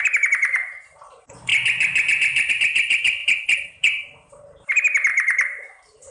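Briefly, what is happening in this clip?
Yellow-vented bulbul (trucukan) calls, presented as a female's call used as a lure to bring males in.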